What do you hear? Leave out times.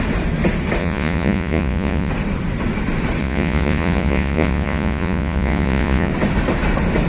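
Container freight train rolling past: a steady rumble of steel wheels on the rails, with the clickety-clack of wheels crossing rail joints.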